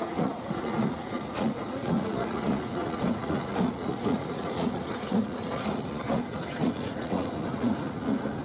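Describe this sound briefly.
Southern Railway S15 class 4-6-0 steam locomotive No. 847 starting a train: steam hissing from the open cylinder drain cocks.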